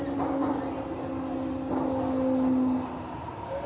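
Underground MRT train running, with a steady rumble under the whine of its electric traction motors. The whine slowly falls in pitch as the train slows, then cuts off about three seconds in.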